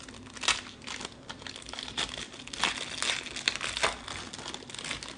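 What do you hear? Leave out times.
Foil wrapper of a 2020 Topps Museum Collection baseball card pack being torn open and crumpled by hand.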